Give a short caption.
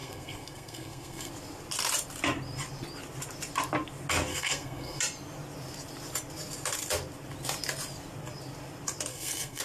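Crisp raw cabbage leaves being pulled and snapped off a whole head by hand: a string of irregular crackles and sharp snaps.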